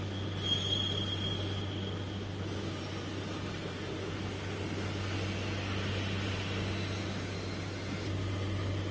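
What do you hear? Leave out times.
Single-head edge milling machine running, its milling head travelling along the edge of a clamped plate, with a steady motor hum.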